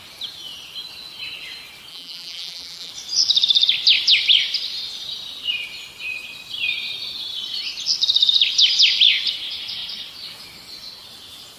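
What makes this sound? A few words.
bird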